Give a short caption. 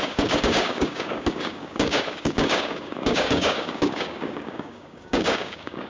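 Consumer firework batteries firing.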